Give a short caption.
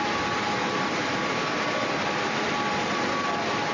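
Steady running noise of industrial plant machinery: a constant wash of noise with two steady hum tones.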